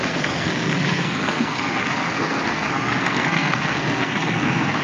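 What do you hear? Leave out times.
Water of a pondless waterfall trickling and splashing steadily over rocks and pebbles down a short stream bed.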